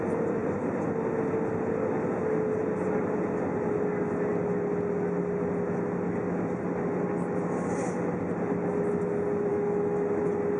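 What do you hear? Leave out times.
Airbus A320 cabin noise in flight: a steady rush of airflow and engine noise.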